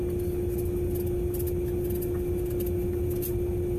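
A knife peeling the skin off a pumpkin: a few faint short scrapes at irregular intervals, over a steady low hum.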